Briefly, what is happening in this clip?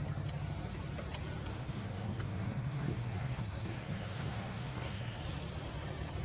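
Steady high-pitched insect chorus: one continuous shrill trill with a faster pulsing buzz just below it, over a low steady hum.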